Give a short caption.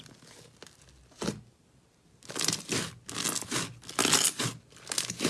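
Slime being pressed and squeezed by hand, giving rapid crackling and popping as air pockets in it burst.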